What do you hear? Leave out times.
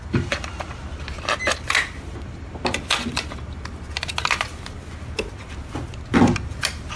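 Sharp plastic clicks and knocks as AA batteries are fitted into a toy radio-control transmitter's battery compartment and the plastic case is handled, a scattered series of separate clicks with a few louder clacks.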